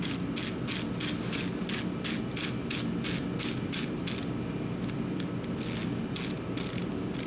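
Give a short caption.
Volume dial of a 0.5–10 µL micropipette being turned down from 5 to 1 microliter: a string of quick ratchet clicks from its detents.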